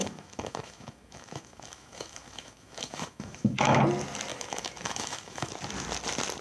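Plastic poly mailer bag crinkling and rustling in scattered bursts as it is handled and pulled open, with one sudden louder noise about three and a half seconds in.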